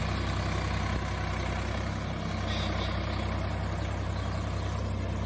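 Tractor engine running steadily at low revs: an even, low engine drone with no change in pace.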